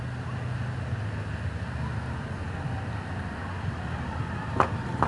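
Steady low rumble of a car driving on a nearby street, with two short, sharp sounds about half a second apart near the end.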